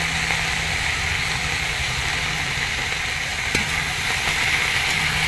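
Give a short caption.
Chopped vegetables frying in hot oil in an iron wok, a steady sizzle.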